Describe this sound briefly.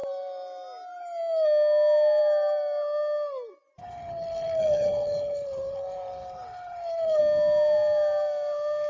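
Wolves howling in chorus.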